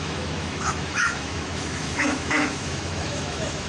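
White domestic duck giving about four short quacks, the last two close together in the second half, over a steady low hum.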